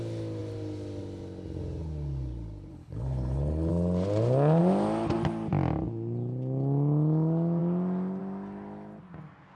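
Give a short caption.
Volkswagen MK6 GTI's turbocharged 2.0-litre four-cylinder running through a COBB turboback exhaust, accelerating with the pitch rising and falling through the revs.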